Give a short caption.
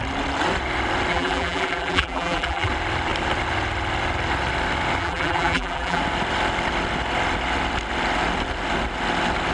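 Racing garvey's engine running hard at a steady pitch, with wind buffeting the microphone and the hull knocking against the chop.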